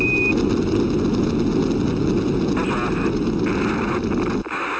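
Steady low rumble of a Saturn V rocket's first-stage engines in an archival launch recording, with a short high beep near the start. The rumble cuts off abruptly about four and a half seconds in.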